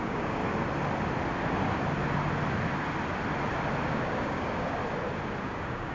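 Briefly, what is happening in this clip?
Steady, even rumble of a twin-engine jet airliner's engines on final approach, mixed with storm wind, swelling and easing gently a couple of times.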